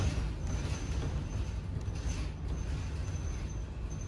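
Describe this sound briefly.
A 2013 New Flyer XDE40 diesel-electric hybrid bus under way, heard from inside the cabin: a steady low drivetrain rumble with a thin high whine that comes and goes.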